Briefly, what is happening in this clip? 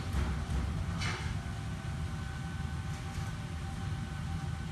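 Steady low drone of commercial kitchen ventilation and equipment with a faint steady whine above it.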